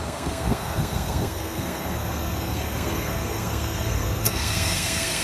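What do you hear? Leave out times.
High-vacuum pneumatic conveyor running with a steady drone.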